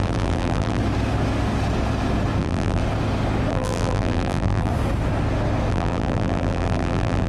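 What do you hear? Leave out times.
Heavy diesel machinery running steadily: a tipper truck's engine and an asphalt paver droning together as the truck unloads hot asphalt into the paver's hopper.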